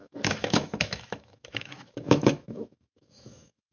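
Close handling noise of a walkie-talkie shoulder mic being fumbled and clipped on near the shirt collar: a quick string of plastic clicks, knocks and clothing rustle, then a short hiss.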